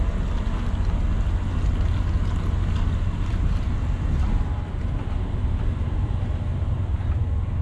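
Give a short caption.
Wind on the microphone.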